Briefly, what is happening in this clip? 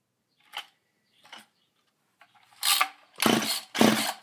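Recoil starter of a Poulan 1800 Woodshark two-stroke chainsaw pulled by hand, the starter ratcheting and the engine turning over with little resistance: very bad compression from a scored piston, cylinder and rings.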